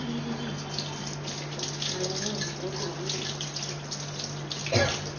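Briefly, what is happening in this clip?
Chicken biryani gravy boiling in an aluminium pot on a stove: a steady bubbling hiss with irregular louder sputters.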